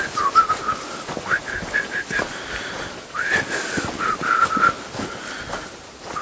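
A person whistling a wavering tune of short held notes, over the crunch of footsteps on a forest trail.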